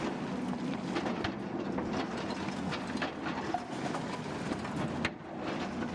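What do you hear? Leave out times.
Tata Hitachi excavator bucket breaking up a concrete and masonry roof: irregular cracks and crunching of rubble as it tears down and falls.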